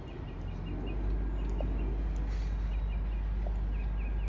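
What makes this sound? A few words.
bird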